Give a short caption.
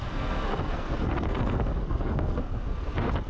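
Wind rushing over the microphone of a moving motor scooter, with the scooter's engine running steadily underneath and a faint whine that comes and goes.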